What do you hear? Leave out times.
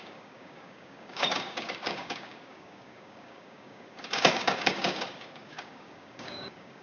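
Metal-framed glass double doors rattling in their frame and latch hardware as they are tugged without opening.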